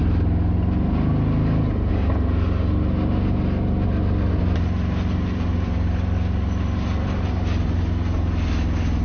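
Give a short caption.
Can-Am Maverick Sport's 100 hp Rotax V-twin engine running steadily at a slow trail pace, heard from the driver's seat.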